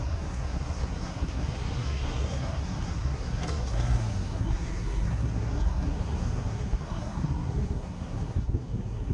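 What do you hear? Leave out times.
Motorcycle engine idling at a standstill amid busy city traffic, a steady low rumble with passing vehicle noise.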